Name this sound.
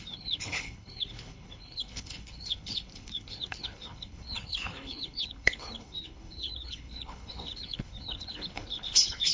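cockatoo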